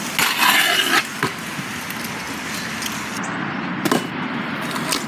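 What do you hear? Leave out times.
Stunt scooter riding on concrete: sharp clacks of the wheels and deck hitting the ground, about six in all, with a short rolling rasp of the wheels after the first.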